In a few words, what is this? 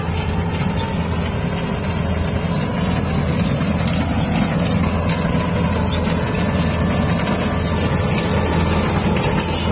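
combine harvester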